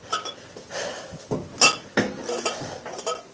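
Glass alcohol bottles clanking against each other several times, with short ringing clinks, the loudest about two seconds in.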